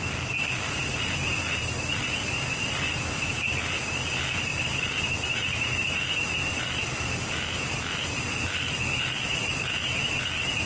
茅埔坑溼地, 南投縣埔里鎮桃米里 - Frogs chirping
Frogs chirping, Insects sounds, Dogs barking, Wetland
Zoom H2n MS+ XY
Puli Township, 桃米巷11-3號